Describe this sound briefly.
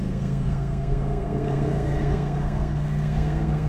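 Ducati Monster 797+ air-cooled L-twin engine running on the road, its pitch rising and falling in steps as the rider works the throttle and shifts gears, over a heavy low rumble of wind and road noise.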